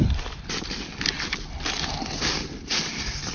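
Footsteps crunching and rustling through dry fallen leaves at a steady walking pace, with a low bump on the microphone at the start.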